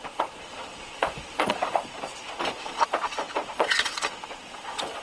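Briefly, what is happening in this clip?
Irregular clicks, taps and clinks of a glass instant-coffee jar, its metal lid and a ceramic mug being handled, as the jar is opened and coffee is tipped into the mug. Underneath is a soft steady hiss of rain, with scattered drops from the trees striking the car roof.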